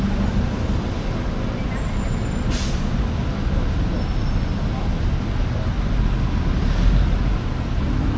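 Road traffic: a steady low rumble of passing vehicles, with a short sharp hiss about two and a half seconds in and the rumble swelling about seven seconds in.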